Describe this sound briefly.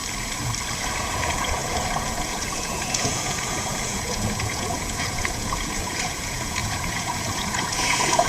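Underwater flow noise on a camera housing riding the back of a swimming lemon shark: a steady watery rush.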